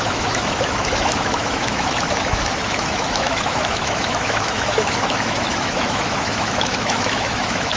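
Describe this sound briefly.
Steady rush of running water, like a small stream flowing, with a few faint ticks.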